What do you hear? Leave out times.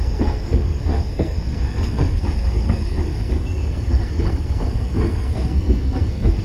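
R46 subway train pulling slowly into the platform.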